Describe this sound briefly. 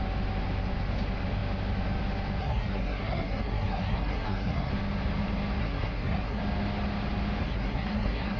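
Inside a Tokaido Line electric commuter train running between stations: a steady rumble of wheels on rails, with a motor hum that rises slowly in pitch as the train gathers speed.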